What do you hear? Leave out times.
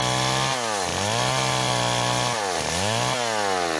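Stihl MS 381 two-stroke chainsaw ripping lengthwise through a log.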